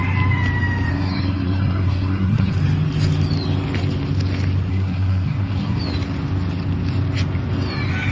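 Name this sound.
chicken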